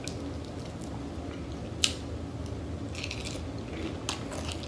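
A person chewing fried chicken quietly, close to the microphone, with a few small clicks, the sharpest about two seconds in.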